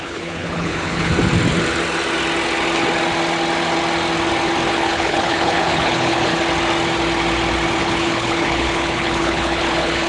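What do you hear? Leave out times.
Honda Fit engine idling with the A/C switched on and being regassed, a steady hum.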